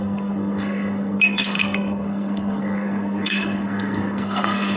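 A metal spoon clinking against steel dishes as yogurt is spooned onto raw beef pieces: a quick cluster of three or four clinks about one and a half seconds in, and one more about two seconds later. A steady low hum runs underneath.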